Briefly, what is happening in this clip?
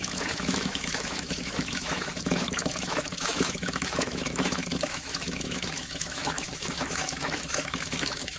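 Cashew apples being crushed under bare feet, a wet squishing and crackling with juice trickling and running off.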